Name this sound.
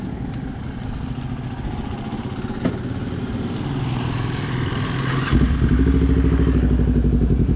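motorcycle engine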